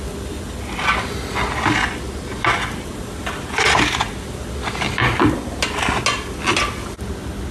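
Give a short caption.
Metal fork tines scraping through spread hummus and clicking against a ceramic plate: soft scrapes broken by irregular sharp taps as ridges are combed into the dip.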